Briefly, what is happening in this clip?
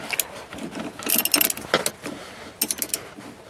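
Hand ratchet clicking in short bursts while a 15 mm socket on an extension loosens the upper nut of a car's rear shock absorber, with single metal knocks and clinks of the tool in between.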